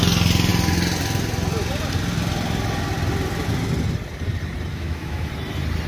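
A motor vehicle engine running steadily, a little louder for the first four seconds. People talk in the background.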